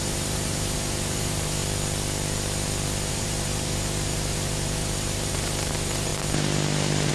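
Steady hiss with a low electrical mains hum and no programme sound. About six and a half seconds in there is a faint click, and the hum and hiss step up slightly louder.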